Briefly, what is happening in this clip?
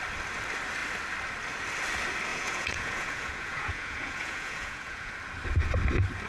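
Rushing whitewater of a small, rocky mountain stream heard from a raft running the rapid.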